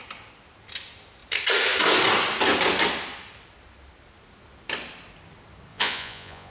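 Green painter's masking tape being pulled off the roll in a long crackling run of several pulls, followed by two short, sharp rips later on as lengths are torn off.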